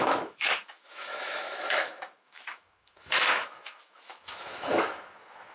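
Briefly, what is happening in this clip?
Handling of a caulking gun loaded with a sealant tube at a workbench: a string of short knocks and clicks.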